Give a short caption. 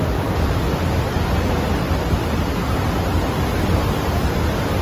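Steady rush of pumped water sheeting fast up the padded slope of an indoor sheet-wave surf simulator.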